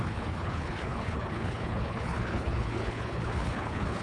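New York City subway train creeping slowly into the station: a steady rumble of wheels and traction motors with a low hum underneath.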